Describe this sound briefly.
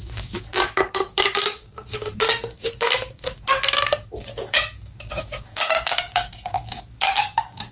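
Irregular clicking and clattering from small hard objects being handled during an unboxing, with a faint wavering tone underneath.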